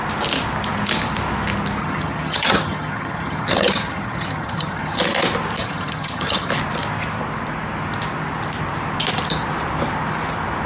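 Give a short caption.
Gloved hands handling a drysuit and its latex neck seal and pulling a cardboard ring form out of the neck.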